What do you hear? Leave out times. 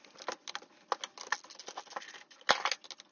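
Small irregular metal clicks and clinks of hand tools working the bolts out of a 66/80 cc motorized-bike engine crankcase.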